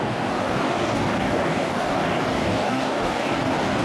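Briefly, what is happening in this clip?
A rocky mountain stream cascading over boulders, giving a steady, loud rush of white water.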